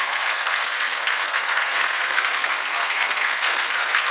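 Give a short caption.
Wedding guests applauding a newly married couple.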